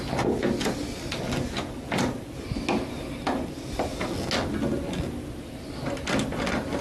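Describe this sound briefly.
Brass-finish doorknob being turned and jiggled by hand.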